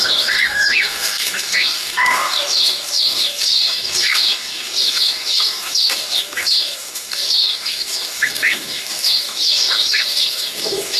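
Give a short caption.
African goose goslings peeping continuously as they feed, many short high peeps overlapping, with a few lower calls.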